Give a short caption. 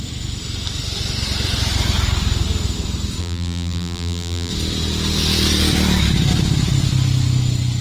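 Two motor vehicles drive past one after the other on a road, their engines and tyres each swelling in and fading away.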